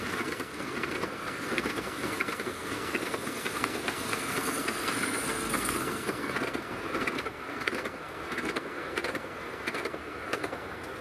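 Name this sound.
steam locomotive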